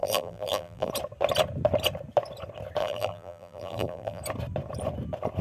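Steel nut being turned off the threaded stud on the lid of a Mahindra 275 DI tractor's air cleaner: a quick run of scraping clicks, several a second, over a steady faint hum.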